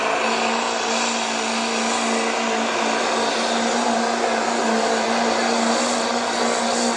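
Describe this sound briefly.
Chevrolet Silverado diesel pickup's Duramax V8 at full throttle under heavy load, pulling a sled. It makes a loud, steady drone that holds one pitch throughout.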